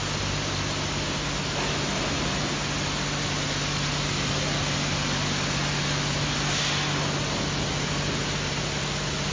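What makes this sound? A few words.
pressure washer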